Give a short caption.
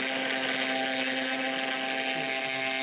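Cordless drill boring into a timber beam, its motor pitch wavering under load.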